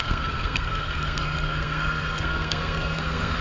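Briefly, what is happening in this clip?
Motorcycle riding at a steady cruising speed on a wet road, its engine running steadily under wind rush and tyre hiss.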